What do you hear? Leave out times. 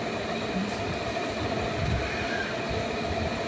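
Steady background hum with a few faint soft knocks, as a pen writes a letter on a sheet of notebook paper.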